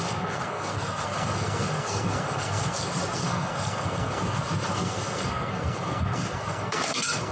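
Rubber inner tube rubbing against the inside of a tyre as it is pushed in by hand, a steady scuffing. Near the end come two louder rubbing scuffs with a short knock between them.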